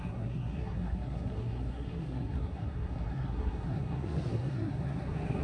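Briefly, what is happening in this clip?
Street traffic running steadily, with vehicle horns tooting now and then and people's voices in the street.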